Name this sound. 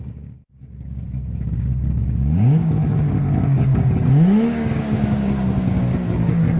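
car engine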